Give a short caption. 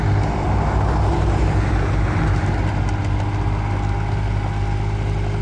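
Komatsu PC05 mini excavator's small diesel engine running steadily, its note shifting under load a few times as the boom and bucket are worked.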